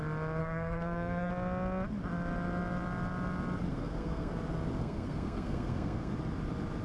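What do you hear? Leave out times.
Triumph Street Triple 765 RS inline three-cylinder engine through an aftermarket Yoshimura exhaust, heard while riding.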